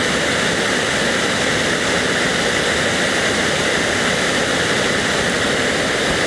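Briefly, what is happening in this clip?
Barron Falls in flood, a huge volume of brown floodwater pouring over the rocks and down the falls: a loud, steady rushing roar.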